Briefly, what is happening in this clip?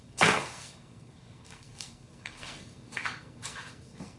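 Workshop handling noises: faint footsteps and small clicks and rustles.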